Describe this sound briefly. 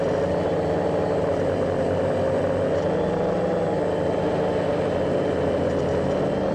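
A hexacopter's electric motors and propellers buzzing steadily in flight, the pitch of the whine wavering up and down.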